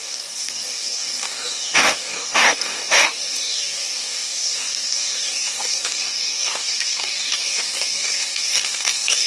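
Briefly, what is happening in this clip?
Insects chirring steadily in a tropical rainforest.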